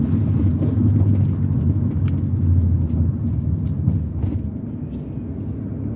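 Car engine and road noise heard from inside the cabin while driving: a steady low drone that gets a little quieter about five seconds in. There is a brief rustle near the end.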